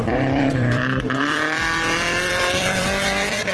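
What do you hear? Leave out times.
Honda Civic rally car engine at full throttle on a gravel stage, pitch climbing and dropping through gear changes as it passes.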